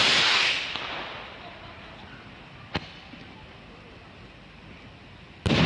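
Aerial firework shell: a loud launch blast at the start that fades over about a second, a single sharp crack about halfway through, then a loud bang as the shell bursts near the end.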